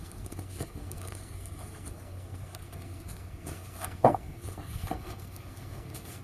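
Light knocks and scuffs of a long wooden pole being handled against a cinder-block wall, with one sharp knock about three and a half seconds in and a smaller one just after.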